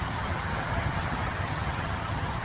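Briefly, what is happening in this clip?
Steady hum of distant city road traffic, with an on-and-off low rumble.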